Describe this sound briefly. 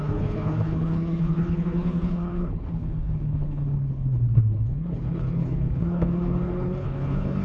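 1994 Mazda Miata's engine, heard from inside the cabin, pulling hard on track.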